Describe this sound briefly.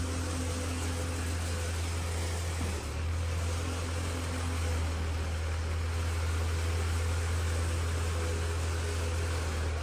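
Diesel engine of a Hồng Hà 1.5 m³ self-loading concrete mixer running steadily with a low hum while it drives the hydraulic loader arm, which swings out and lifts its grab bucket.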